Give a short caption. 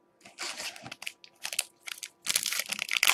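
Foil wrapper of a Panini Prizm basketball card pack being torn open and crinkled by hand.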